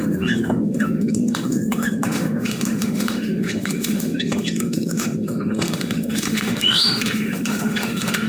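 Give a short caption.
House crows cawing: a few fainter calls.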